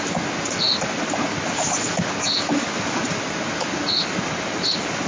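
A stylus writing on a tablet screen by hand: faint, short ticks and light scratches, about one a second.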